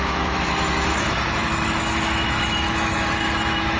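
An engine running steadily with a loud low drone and a few steady hum tones, which shift slightly in pitch a little over a second in.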